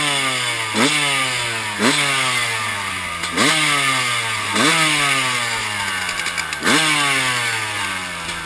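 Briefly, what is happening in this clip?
Dirt bike engine heard close up from on the bike.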